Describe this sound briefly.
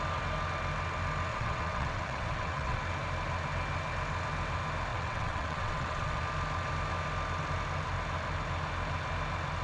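Diesel engines of railway track machines, a ballast tamper and ballast regulator, idling steadily with a low, even pulsing. A thin high whine rides on top and drops out and returns a few times.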